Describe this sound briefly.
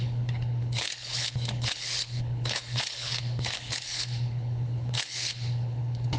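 Cordless impact driver hammering bolts loose on a Dana 20 transfer case, running in several long bursts with short pauses between them.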